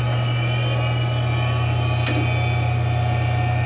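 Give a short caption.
Power Macintosh 7500 running just after power-on: a steady low hum from its fan and power supply, with faint high whines slowly rising in pitch.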